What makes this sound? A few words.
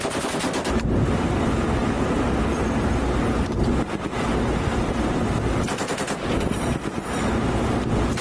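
machine gun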